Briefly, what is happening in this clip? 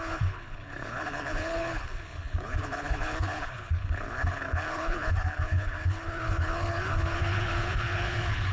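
Small dirt bike engine revving up and down through the gears as the bike races over a dirt track, heard from on the bike with wind and bump rumble on the microphone.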